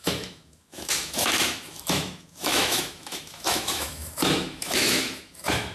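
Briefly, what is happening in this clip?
Old ceramic floor tile being chipped and pried up by hand with a metal tool: irregular knocks and scrapes, a dozen or so strikes, with loose pieces of broken tile clinking as they are picked out.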